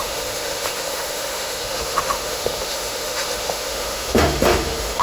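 Steady sizzle of cubed capsicum and onion frying in oil in a large kadhai on high flame as tomato ketchup is poured in. A brief clatter comes about four seconds in.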